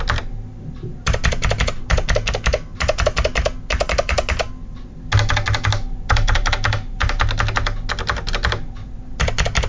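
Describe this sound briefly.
Fast typing in bursts on a vintage Hottek 1KB101 with HTK switches (MX-mount click-leaf hybrids): a chunky clack and click on every keystroke, with short pauses between runs. Later, the same typing on a keyboard with Blue Alps switches for comparison, in denser runs.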